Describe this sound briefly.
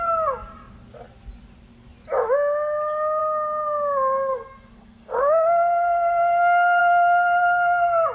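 Coyote howls.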